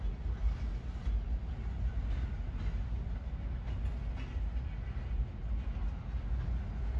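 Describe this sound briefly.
Freight train boxcars rolling past: a steady low rumble with irregular clicks and clanks from the wheels on the rails.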